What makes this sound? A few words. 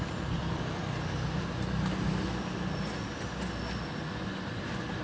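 engine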